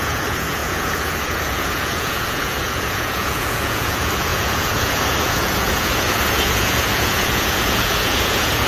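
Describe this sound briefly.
Floodwater rushing across desert ground.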